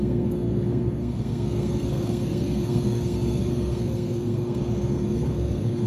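Workshop machine motor running steadily: a constant hum with one held tone over a low rumble, with no change in load.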